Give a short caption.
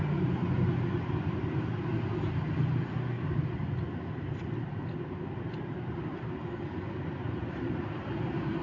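Steady roadside traffic noise from passing motor vehicles.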